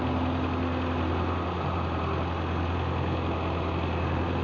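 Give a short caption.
Belarus tractor's diesel engine running steadily as it drags a rear levelling blade through a flooded, muddy field.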